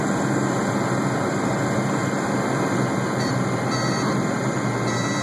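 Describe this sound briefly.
Cabin noise of a light single-engine propeller airplane during landing: a steady mix of engine and airflow noise with no change in level.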